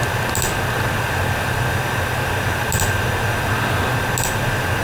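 A few sharp computer-mouse clicks at irregular intervals, each a quick double click of press and release, over a faint steady low hum.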